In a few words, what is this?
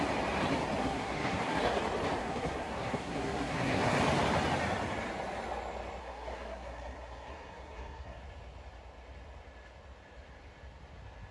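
train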